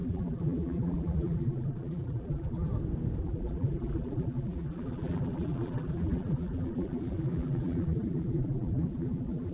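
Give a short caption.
Steady engine and tyre drone of a car driving on a snowy road, heard from inside the cabin.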